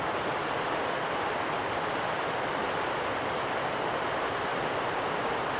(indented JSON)
{
  "title": "Первомайский пр., Петрозаводск, Респ. Карелия, Россия - On the bridge over the river Neglinka",
  "date": "2020-02-13 13:10:00",
  "description": "On the bridge over the river Neglinka. You can hear the water rushing and the ducks quacking. Day. Warm winter.",
  "latitude": "61.79",
  "longitude": "34.35",
  "altitude": "73",
  "timezone": "Europe/Moscow"
}